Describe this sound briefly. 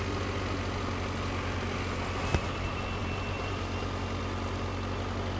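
Motorcycle engine running as the bike moves off at low speed.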